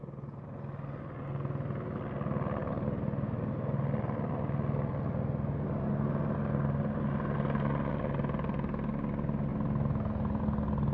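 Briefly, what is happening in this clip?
Crop-spraying helicopter flying.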